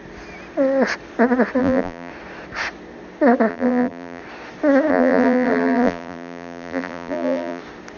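A Boston Terrier puppy, a few months old, makes little whimpers and whines while being snuggled and stroked. It gives a string of short pitched calls, with one longer wavering whine about four and a half seconds in.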